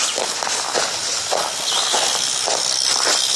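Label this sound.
footsteps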